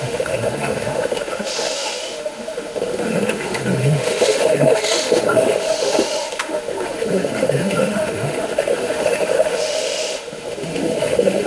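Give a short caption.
Scuba diver breathing through a regulator underwater.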